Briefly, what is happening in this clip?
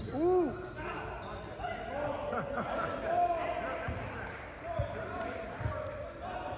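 Basketball game on a hardwood gym floor.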